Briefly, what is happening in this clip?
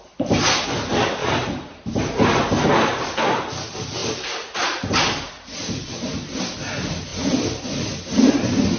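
Mini paint roller rolling paint back and forth over a wooden door: a repeated rubbing sound of the sleeve on the surface, with a few short breaks between runs.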